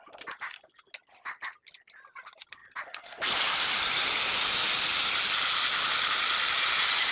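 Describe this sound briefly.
An angle grinder fitted with a 60-grit sanding disc runs steadily along the moulded edge of a granite strip, giving a steady whine over grinding noise.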